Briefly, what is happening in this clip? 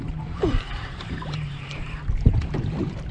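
Water sloshing against a boat's hull and wind on the microphone.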